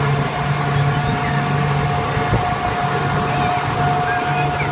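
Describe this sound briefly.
Speedboat's outboard motor running steadily at speed, a constant low hum, with water rushing past the hull.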